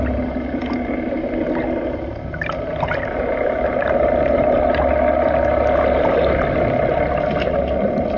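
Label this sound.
boat engine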